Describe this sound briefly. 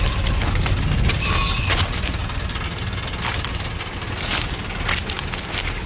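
Old Thaco Forland diesel truck, loaded with acacia logs, running with a low steady rumble as it creeps down a steep dirt slope, with scattered crackles of brush and twigs.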